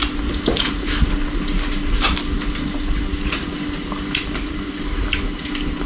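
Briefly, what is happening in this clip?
An egg frying in oil with a steady sizzle.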